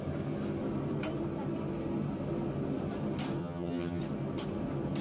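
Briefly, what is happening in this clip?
Metal spatula stirring chunky vegetables in an aluminium pot, with irregular clicks and scrapes of metal against the pot, over a steady low hum.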